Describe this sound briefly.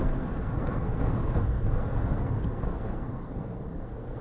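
Twin-jet airliner's engines at takeoff power during the takeoff roll and climb-out: a loud, rumbling, rushing noise that swells and eases. Heavy wind gusting over the microphone mixes with it.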